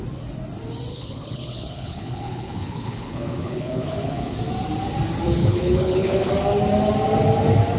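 Kintetsu 3200-series electric train pulling away and accelerating: its VVVF inverter and traction motors whine in several tones that rise together, over a growing rumble from the wheels, getting louder as it gathers speed.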